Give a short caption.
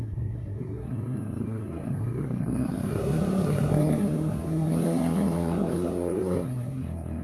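A motor vehicle passing on the street.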